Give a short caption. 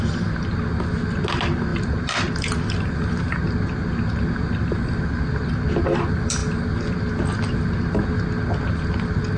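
Close-up eating sounds: a mouthful of curry rice being chewed, with scattered short clicks and taps.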